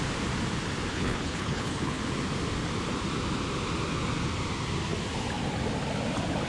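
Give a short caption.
Waterfall water pouring and splashing close to the microphone as a steady rush.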